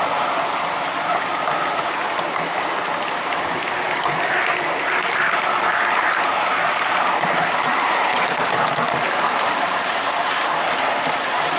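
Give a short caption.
Large-scale garden-railway model freight train running on the track.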